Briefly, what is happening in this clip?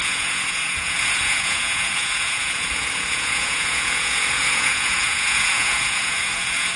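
Wind rushing over a helmet-mounted camera's microphone at riding speed, with a dirt bike engine running underneath and gusty low rumbles from the buffeting.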